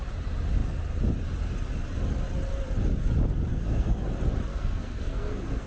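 City street traffic: a steady low rumble of passing cars and engines.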